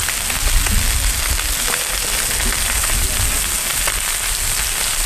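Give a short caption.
Marinated salmon pieces frying in oil on a flat griddle: a steady sizzling hiss with small crackling pops.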